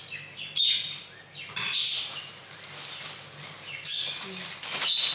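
A bird chirping: about five short, sharp calls, each falling in pitch, roughly a second apart.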